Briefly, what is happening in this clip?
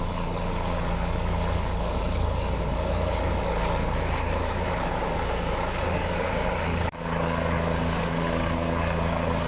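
Helicopter noise in three shots. First a loud, steady turbine-and-rotor drone heard inside the cabin in flight.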